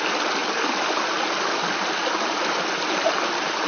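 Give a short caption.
Thin waterfall trickling and splashing down a rock face: a steady rush of falling water.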